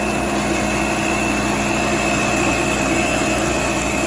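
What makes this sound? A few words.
blender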